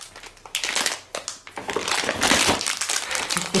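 Plastic sweet packets crinkling and rustling as they are handled, in a run of irregular crackles that is loudest about halfway through.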